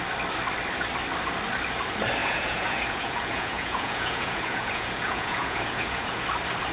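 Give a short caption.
Steady rushing background noise from a desk microphone, fast-forwarded.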